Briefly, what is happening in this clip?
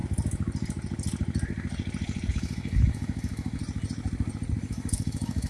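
A small engine running steadily in a fast, even low chug.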